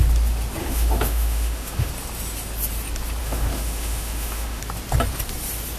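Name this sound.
spanner and nut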